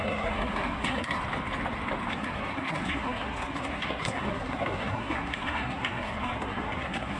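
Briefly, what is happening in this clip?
Heavy hail falling: a dense steady hiss of hailstones pelting down, with many sharp ticks of stones striking a concrete balcony floor and metal railing.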